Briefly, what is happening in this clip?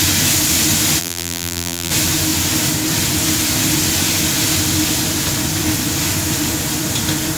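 Papaya leaves, grated-coconut spice paste and salted fish stir-fried in oil, sizzling steadily as they are stirred, with a few light clicks of the utensil against the pan over a steady low hum.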